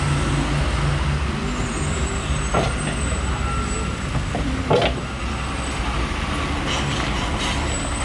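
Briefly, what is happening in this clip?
Road traffic: vehicle engines running and passing.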